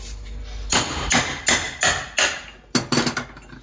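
Hand hammer striking a mild steel drift in five sharp, ringing metal-on-metal blows, evenly spaced about three a second, driving the loosened, shrunken wooden handle out of a hammer head. A few lighter clinks follow.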